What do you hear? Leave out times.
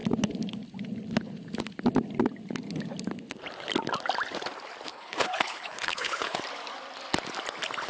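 Muffled underwater noise picked up by a phone's microphone under the sea.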